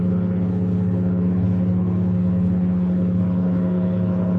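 A cruise ship's horn sounding one long, steady, deep blast that cuts off suddenly at the very end.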